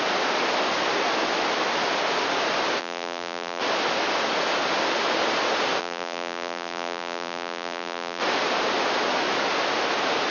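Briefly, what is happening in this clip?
The Breitach river rushing through a narrow rock gorge: a steady, even rush of white water.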